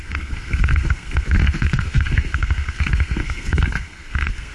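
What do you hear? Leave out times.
Mountain bike descending a rough gravel trail: wind buffeting the helmet-mounted camera's microphone, with the tyres crunching over loose stones and the bike rattling in quick clicks.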